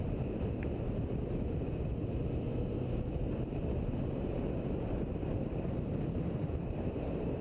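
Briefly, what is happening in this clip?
Motorcycle riding at road speed, heard from a camera mounted on the bike: a steady rush of wind on the microphone over the engine's running noise.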